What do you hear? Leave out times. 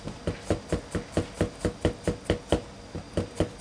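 Kitchen knife thinly slicing a bitter melon (goya) on a cutting board.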